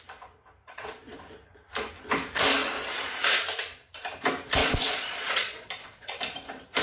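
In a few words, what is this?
impact driver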